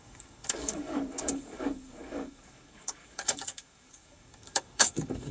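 A bunch of car keys jangling and clicking as they are handled at the ignition, with a few sharp clicks around four and a half seconds in.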